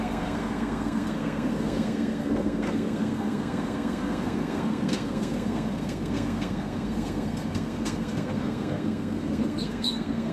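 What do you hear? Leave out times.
Singapore MRT train running on the line, heard from inside the carriage: a steady rumble with scattered light clicks from the wheels and track.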